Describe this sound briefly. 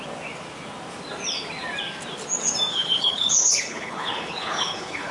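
Songbirds chirping and whistling: many short high notes and quick falling whistles, overlapping from more than one bird.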